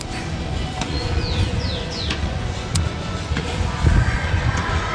Walking into the sports complex
Guatemala, 10 July 2010